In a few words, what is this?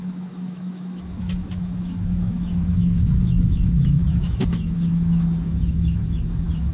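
vehicle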